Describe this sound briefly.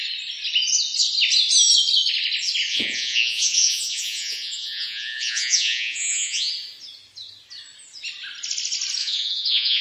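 Many small birds chirping and twittering at once, a dense, unbroken chorus of overlapping high calls and trills.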